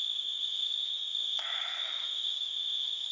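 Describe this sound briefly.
Crickets trilling at night.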